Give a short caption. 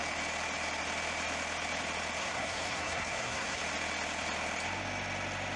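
Diesel engine of a tracked post driver, a 48 hp Yanmar, running steadily at idle.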